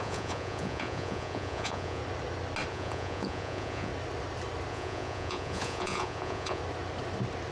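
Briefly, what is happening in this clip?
Screwdriver prying at the cut seam of a vintage refrigeration compressor's steel shell.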